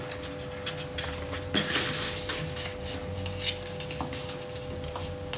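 Paper being handled: a letter and photograph moved and smoothed by hand on a wooden table, with scattered light taps and soft rustles. A faint steady hum runs underneath.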